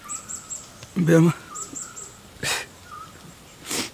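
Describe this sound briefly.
Birds calling: quick high chirps and trills with short, repeated mid-pitched notes between them.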